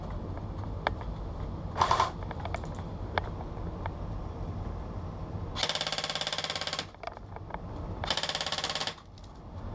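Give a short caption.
Airsoft guns firing: several rapid automatic bursts of sharp clicks, with single shots in between.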